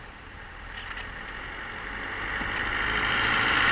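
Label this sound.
vehicle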